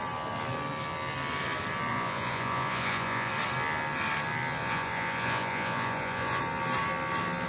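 Baorun P2 cordless pet hair trimmer running with a steady, quiet hum while it clips a dog's coat.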